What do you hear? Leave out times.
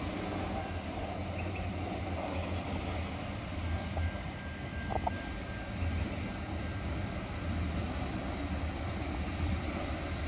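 Repowered Adelaide Metro 3000-class diesel railcars 3028 and 3006 approaching on a curve.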